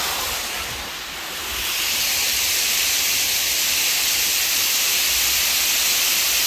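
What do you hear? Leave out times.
Water pouring down a tiered man-made faux-rock waterfall into a pool.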